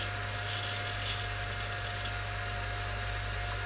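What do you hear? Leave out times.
Servo motors of a home-built tilt table driving it through short tilting moves.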